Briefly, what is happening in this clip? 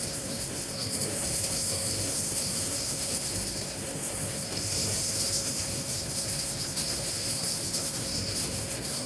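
A group of people shaking egg shakers and other hand-shaken percussion together in a free improvisation.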